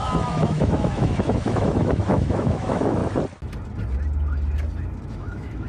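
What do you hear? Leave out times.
A red Ferrari ploughing through shallow floodwater, water rushing and spraying.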